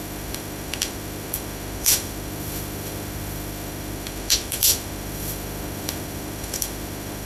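Plastic Lego bricks clicking as they are snapped together by hand: scattered sharp clicks, one loud one about two seconds in and a quick run of three near the middle, the last of them the loudest.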